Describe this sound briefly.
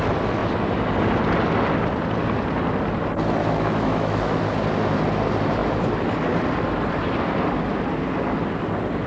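Several Bell UH-1 Huey helicopters running close by, a steady churn of rotors and turbines.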